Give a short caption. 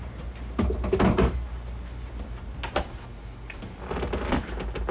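Scattered knocks and clicks of things being handled in a kitchen, over a faint steady low hum.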